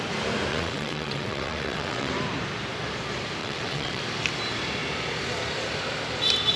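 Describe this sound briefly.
Steady road traffic noise.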